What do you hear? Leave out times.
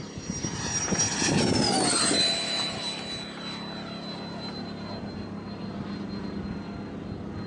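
Electric ducted fan of an RC model L-39 jet (Tamjets TJ90 fan, NeuMotor 1515 motor on 11S) making a fast close pass.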